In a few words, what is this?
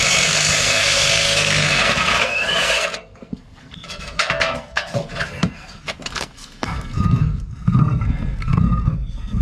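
impact wrench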